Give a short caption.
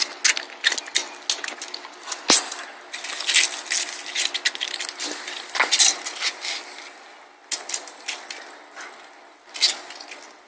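Vizsla puppy playing with a pinecone on a concrete deck: irregular scrapes, crunches and clicks as the cone is mouthed and batted about.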